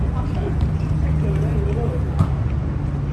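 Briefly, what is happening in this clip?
Futsal players calling out now and then over a steady low rumble.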